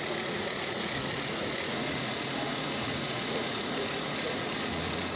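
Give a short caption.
Bench grinding wheel running steadily.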